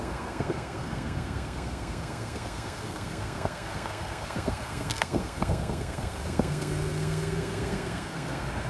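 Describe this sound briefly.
Strong wind buffeting the microphone as a steady rushing rumble.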